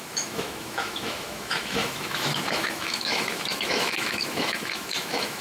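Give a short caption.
Close-up eating sounds of a yakgwa, a Korean honey-fried cookie that is crisp outside and moist inside.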